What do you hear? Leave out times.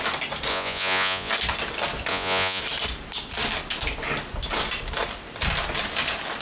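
Pizza cutter wheel rolling through the crisp baked crust of a cheese-topped stuffed flatbread: runs of crunchy crackles and clicks with each stroke.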